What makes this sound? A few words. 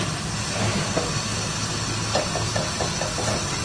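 frying butter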